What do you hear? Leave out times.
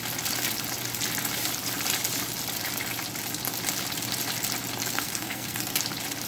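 Cubes of homemade steamed rice cake frying in oil in a cast iron skillet, a steady sizzle thick with fine crackles.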